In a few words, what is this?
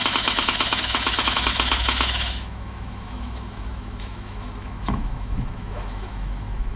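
intraoral scanner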